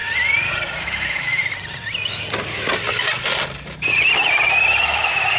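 Battery-powered RC truck's electric motor whining as it drives, the pitch rising and falling with the throttle. A few sharp knocks come near the middle as the truck bumps over the wood chips.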